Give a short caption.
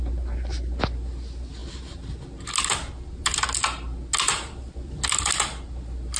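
Clicky blue-switch mechanical keyboard with round typewriter-style keycaps being typed on.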